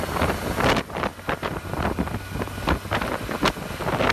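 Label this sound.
motorcycle engine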